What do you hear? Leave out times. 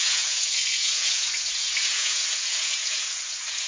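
A whole seasoned snapper sizzling in hot oil in a frying pan, a loud, steady hiss of frying.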